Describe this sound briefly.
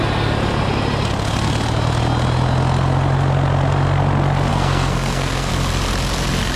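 Yanmar ViO55 mini excavator's diesel engine running at working speed while its hydraulic brush mower spins. The two make a loud, steady machine noise.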